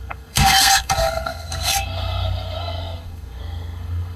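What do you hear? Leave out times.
A kitchen utensil scraping and knocking against a pan and baking dish while thick béchamel sauce is spread over the filling.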